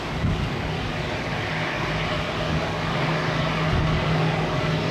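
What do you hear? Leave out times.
Airbus A320-214 jet engines (CFM56-5B) running at low thrust as the airliner taxis on the runway: a steady rushing hum that slowly grows louder.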